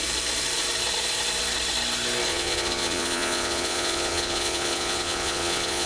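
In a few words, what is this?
espresso machine pump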